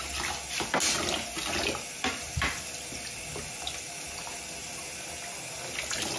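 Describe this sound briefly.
Kitchen tap running water over a plastic dishwasher spray arm held under it in a sink of suds, flushing water through the arm's nozzles to check they are clear.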